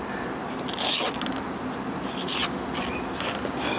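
Insects, likely crickets, chirring steadily on several high pitches, with a short noise about a second in.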